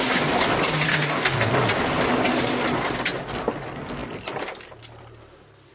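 Four-cylinder Honda Civic 1.5 rally car slowing down on a loose gravel road: tyres crunching over gravel, with small stones clicking against the car, while the engine note drops. The sound fades over the last couple of seconds to a low engine drone as the car rolls to a crawl.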